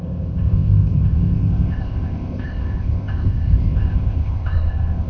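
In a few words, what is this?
locomotive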